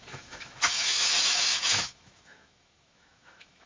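A small electric screwdriver runs for about a second, driving a screw in, after a few light handling clicks.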